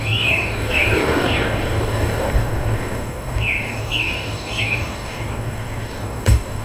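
A bird calling in two short runs of quick high notes, each note stepping down in pitch. Near the end comes a single sharp click, then loud rustling and handling noise close to the microphone.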